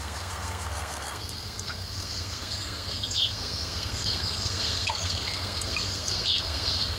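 Outdoor summer ambience: a steady high insect buzz that comes in about one and a half seconds in, with small birds chirping over it, above a low steady rumble.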